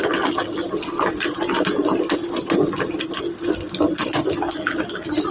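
Metal spoon stirring hot vegetable soup in an aluminium pot: soft sloshing of the broth with scattered light clicks of the spoon against the pot.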